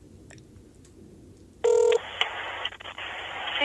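Outgoing phone call heard through a smartphone's speakerphone: mostly near silence, then about halfway through a brief telephone ringing tone that cuts off short as the line opens into a steady, thin phone-line hiss with faint clicks.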